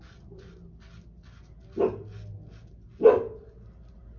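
Dog barking in separate single barks, three of them about a second and a half apart, the middle one the loudest. The dog is alarm-barking at a gardener working outside.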